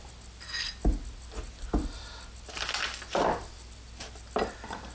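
Several short knocks and clunks of steel tooling being handled and set down on a granite surface plate, as a gear on a mandrel is taken out of a dividing head setup; the loudest knock comes about three and a half seconds in.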